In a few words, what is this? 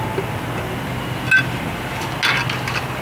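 glass jar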